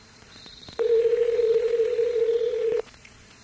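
A single steady telephone tone, about two seconds long, starting about a second in and cutting off suddenly, over faint line hiss.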